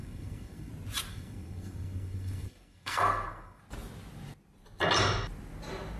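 A light click, then two louder metallic knocks about two seconds apart, each ringing off briefly, as the rapier's rusty steel bell guard is handled and clamped in a bench vise.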